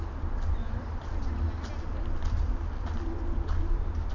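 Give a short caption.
Pigeons or doves cooing in low, repeated phrases.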